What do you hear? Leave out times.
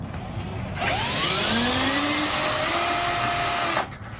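Power drill-driver unscrewing the lock barrel's retaining screw from the edge of a composite door.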